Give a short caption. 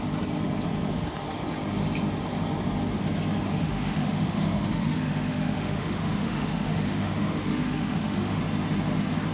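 Aquarium filter pump humming steadily, with the wash of water moving through the tank.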